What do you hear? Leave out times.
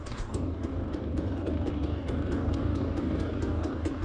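Dirt bike engine idling steadily.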